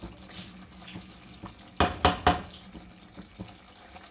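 Silicone spatula stirring potato slices through watery, simmering masala in an aluminium pot as the water is cooked off, with wet sloshing and bubbling. About two seconds in, three quick, ringing knocks of the spatula against the metal pot.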